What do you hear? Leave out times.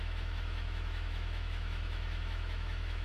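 Caterpillar 205LC excavator's diesel engine idling steadily with a low, even hum.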